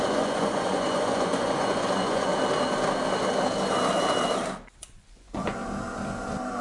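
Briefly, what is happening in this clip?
De'Longhi Dinamica Plus superautomatic coffee machine starting a drink.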